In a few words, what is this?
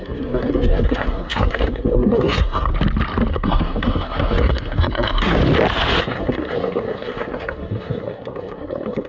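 surf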